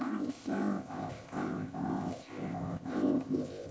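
Tiger roaring: a rapid run of about eight short, loud calls, roughly two a second.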